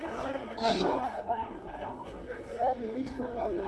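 Many people talking over each other in a crowd, a continuous babble of overlapping voices with no single clear speaker.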